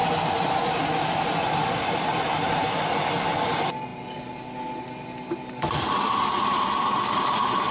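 Whirlpool front-loading washing machine running its wash cycle: motor hum and the drum turning its wet, sudsy load. The sound drops quieter for about two seconds past the middle, then after a click it comes back louder with a higher, steady hum.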